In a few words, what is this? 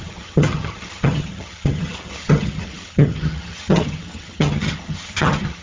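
footsteps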